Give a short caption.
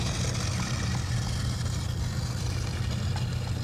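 An engine idling steadily: an even, unbroken low hum.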